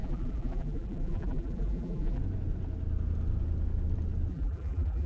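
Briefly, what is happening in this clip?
Truck cab while driving: steady low engine and road rumble.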